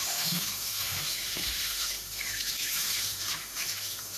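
Kitchen tap running steadily into a stainless steel sink, the water splashing over chicken livers and hearts being rinsed by hand in a plastic colander.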